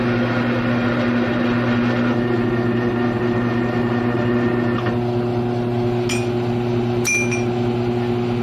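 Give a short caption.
Grizzly G1007 mill-drill running at its slowest belt speed, about 150 RPM, with its milling cutter cutting 6061 aluminum bar stock.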